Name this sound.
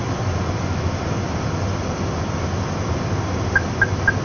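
flight simulator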